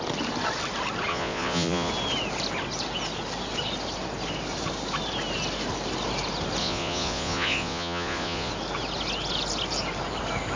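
Birds chirping and calling, many short chirps rising and falling in pitch over a steady background hiss, with a single thump about one and a half seconds in.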